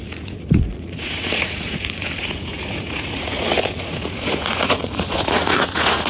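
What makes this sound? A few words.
bubble wrap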